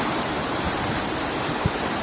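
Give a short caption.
Heavy rain falling steadily, an even hiss of downpour.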